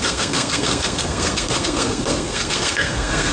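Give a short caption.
Shaving brush scrubbing lather over a face.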